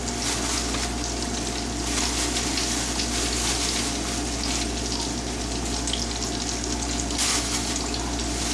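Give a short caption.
Battered porgy and zucchini slices frying in hot oil in a skillet: a steady sizzle, with a few brief louder crackles as more battered zucchini pieces are laid into the oil.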